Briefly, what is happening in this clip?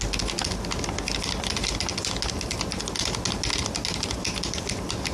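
Fast, continuous typing on a mechanical keyboard with Gateron optical silver linear switches lubed with 205g0 on the stems, under PBT keycaps: a dense stream of keystrokes broken by a few brief pauses.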